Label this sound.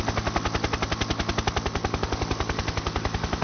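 pulsing sound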